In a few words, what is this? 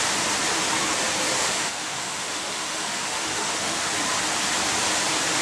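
rushing noise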